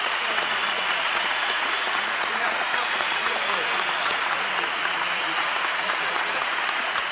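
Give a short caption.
A large audience applauding steadily.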